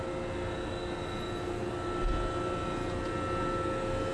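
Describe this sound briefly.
Steady electrical hum and whine from the Tama Densha electric train's equipment as it stands at the platform.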